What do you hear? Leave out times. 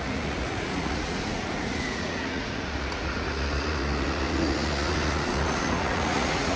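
Road traffic noise: a steady rumble and hiss of cars on a city street.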